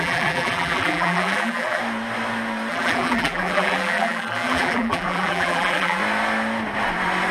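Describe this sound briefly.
Turbocharged Lancia Delta rally car engine, heard from inside the cabin. It holds steady revs.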